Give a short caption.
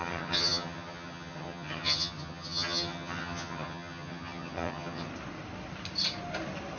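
Excavator engine running steadily under irregular sharp clinks and clanks of broken concrete and metal debris as it works the demolition rubble.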